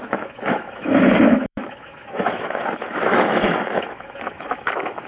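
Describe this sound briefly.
Rapid, steady clicking from a sewer inspection camera rig as the camera is pushed down the sewer line.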